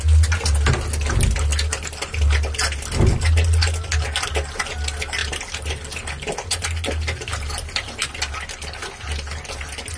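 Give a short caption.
Several Rottweiler puppies lapping curd from a metal pan: a dense, fast run of wet lapping and licking clicks.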